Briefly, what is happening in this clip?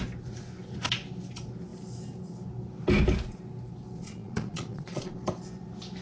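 Clicks and light knocks from handling a KitchenAid tilt-head stand mixer, as the head is tilted back and the dough-covered flat beater is worked off its shaft.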